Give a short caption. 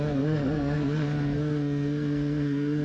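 Dirt bike engine running hard under riding load, its pitch rising and falling repeatedly with the throttle.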